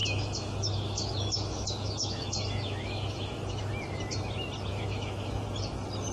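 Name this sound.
birds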